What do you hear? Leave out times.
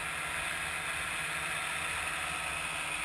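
Open microlight aircraft's engine and propeller running steadily in cruise: an even drone with wind rush over the microphone.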